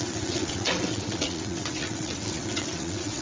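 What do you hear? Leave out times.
Fried rice with vegetables sizzling in a steel wok, stirred and tossed with a metal ladle that scrapes the pan and clacks against it now and then, over a steady low rumble.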